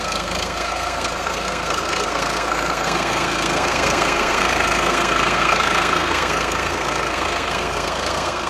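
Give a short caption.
Farmtrac 45 tractor's diesel engine running steadily under load as it pulls a two-bottom mouldboard plough through the soil.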